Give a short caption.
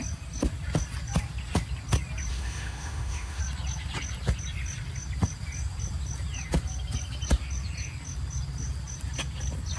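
Outdoor ambience.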